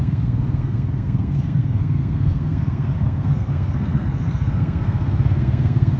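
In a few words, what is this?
vehicle engine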